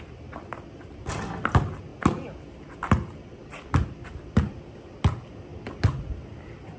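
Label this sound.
basketball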